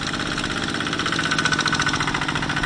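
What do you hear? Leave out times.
Single-cylinder diesel engines of Kubota two-wheel walking tractors running hard under load as their wheels churn through deep mud, one tractor hauling another out of the mire. The engine sound changes abruptly a few times.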